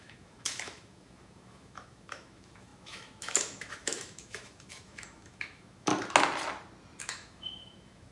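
Plastic clicks and crinkles of a baby food squeeze pouch being handled and its screw cap twisted open, in scattered short bursts, loudest about six seconds in.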